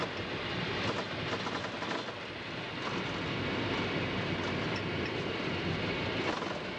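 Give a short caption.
Tu-22 jet bomber cockpit noise: a loud, dense rush with rapid rattling.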